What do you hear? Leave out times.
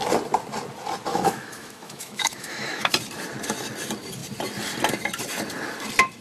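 Irregular clinks, clatters and knocks of metal and wood as the firebox of a small steam launch boiler is loaded and tended while it is lit with wood kindling.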